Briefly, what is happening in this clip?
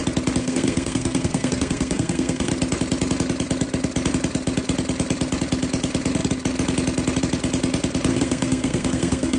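A Musa Whippet 10cc four-stroke flathead miniature gasoline engine running loudly and steadily with a fast, even firing rhythm.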